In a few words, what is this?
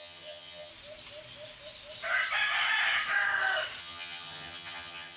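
rooster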